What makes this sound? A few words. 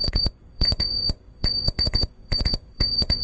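Morse key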